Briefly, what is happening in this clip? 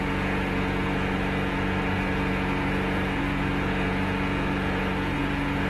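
A steady low hum of several constant tones over a faint even hiss, with no other events: quiet room tone.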